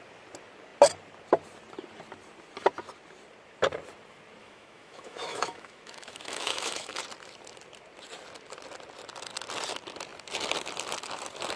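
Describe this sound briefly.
Crinkly packaging being handled, torn and crumpled.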